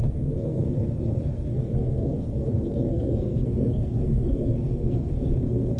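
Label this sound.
boat motor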